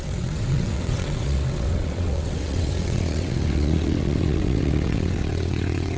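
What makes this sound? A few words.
engine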